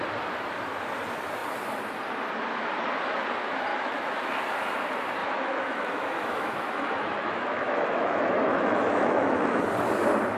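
A Dassault Mirage 2000N jet taking off with afterburner lit, its single SNECMA M53 turbofan giving a steady roar of jet noise that grows louder about seven and a half seconds in as it climbs away.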